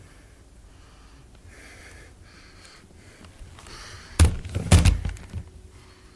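Two loud thumps about half a second apart, then a few lighter knocks: handling knocks against the camera or the surface it stands on, close to the microphone.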